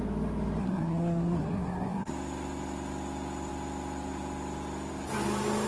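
Twin-turbocharged 5.7 Hemi V8 running on a chassis dyno, its pitch rising over the first two seconds. The sound changes abruptly about two seconds in to a steady engine note, then changes abruptly again, louder and rougher, about five seconds in.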